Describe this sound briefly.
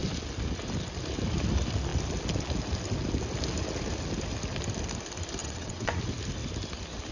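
Old mountain bike being ridden: its Maxxis DTH tyres rolling over the ground in a steady low rumble.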